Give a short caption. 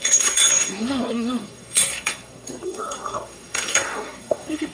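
Kitchen dishes and cutlery clattering.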